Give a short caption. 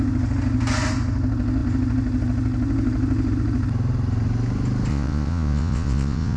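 Quad bike (ATV) engine running steadily at low revs, close by, its pitch shifting a little now and then.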